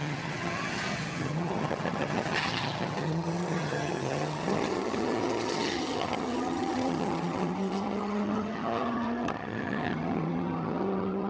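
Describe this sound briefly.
Drag-race cars running at full throttle down a drag strip, their engines loud and steady.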